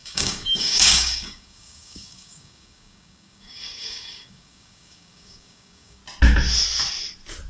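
Interior door being opened and shut: a sharp click of the latch about a second in, then a loud thump as the door closes about six and a half seconds in.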